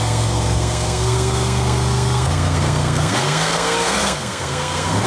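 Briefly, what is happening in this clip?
Drag racing car engines idling loudly at the starting line.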